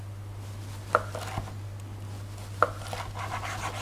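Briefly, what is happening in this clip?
Chef's knife slicing fresh pineapple into sticks, each stroke ending in a sharp tap on a plastic cutting board.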